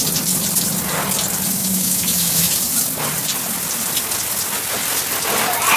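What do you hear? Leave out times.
Garden hose spraying a jet of water onto hanging ferns and potted plants: a steady hiss and patter of water on leaves.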